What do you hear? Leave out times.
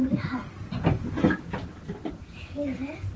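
A child's faint, soft wordless vocal sounds with light rustling, ending in three short falling squeaks.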